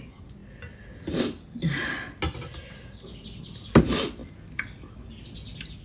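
Metal spoon clinking and scraping against a stainless steel bowl while scooping papaya salad, in a string of short knocks, the loudest about four seconds in.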